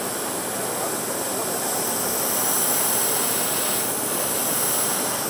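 Airbrush spraying a thin coat of paint onto a soft plastic lure, a steady hiss.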